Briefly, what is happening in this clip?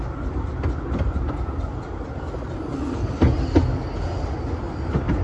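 A 15-inch gauge steam train passing close on the next track: a steady low rumble of wheels with irregular clicks over the rail joints.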